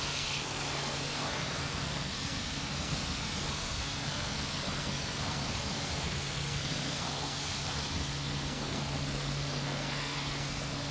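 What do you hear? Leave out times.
Kärcher K4 electric pressure washer running with a steady hum, its lance spraying a hissing jet of water onto the car's wheel and bodywork.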